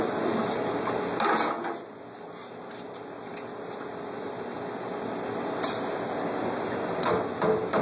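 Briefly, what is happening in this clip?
A series of sharp knocks over steady background noise.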